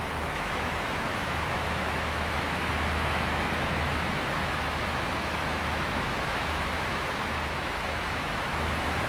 Shihlang Diving Area, Lüdao Township - Diving Area
On the coast, Sound of the waves, A boat on the sea
Zoom H2n MS+XY